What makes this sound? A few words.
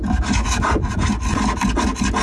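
chisel scraping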